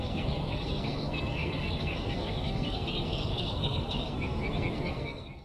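Small birds chirping and calling over a steady low outdoor background hum, with a quick run of short repeated chirps about four and a half seconds in before everything fades out.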